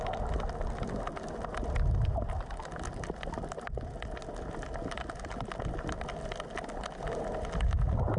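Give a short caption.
Water heard through an underwater camera in shallow sea: muffled low rumbling and sloshing, with faint scattered clicks.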